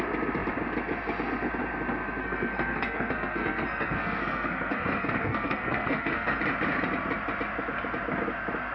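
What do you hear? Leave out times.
A train of hauled NS Sprinter (SGM) electric trainsets and Strukton locomotives rolling past with a steady, loud running noise.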